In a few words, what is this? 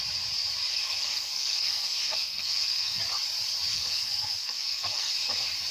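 frying pan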